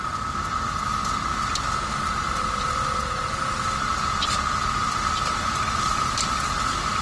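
Car driving on a rough road, heard from inside the cabin: a steady rumble of engine and road noise, with a steady high whine running through it.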